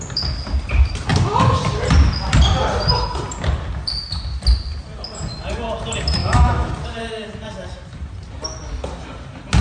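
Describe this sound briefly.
Basketball dribbled on a hardwood gym floor.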